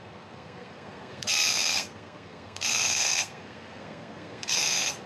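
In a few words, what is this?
paint sprayer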